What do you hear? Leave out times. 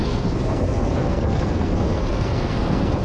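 Snowboard base and edges scraping steadily over icy, hard-packed groomed snow while riding, mixed with heavy wind rumble on the action camera's microphone.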